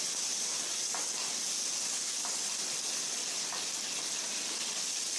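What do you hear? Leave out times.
Onion and cashew paste, with ginger-garlic paste and garam masala, sizzling in oil in a kadai on a low flame while being stirred with a wooden spatula: a steady high hiss with a few faint clicks. The masala is being fried until its raw smell goes.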